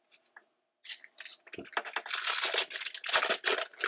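Foil wrapper of a trading card pack crinkling as it is worked open by hand, then torn, with a couple of sharp rips near the end.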